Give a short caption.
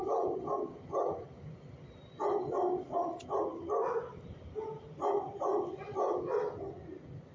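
Several shelter dogs barking repeatedly in overlapping volleys from other kennels, going on all the way through.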